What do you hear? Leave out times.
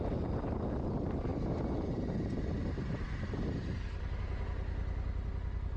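Honda Africa Twin 1100's parallel-twin engine running as the motorcycle rides a rocky off-road track.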